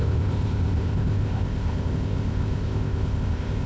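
Power boat's engine running steadily under power, an even drone with a constant pitch, as it pushes against the ebbing tidal current.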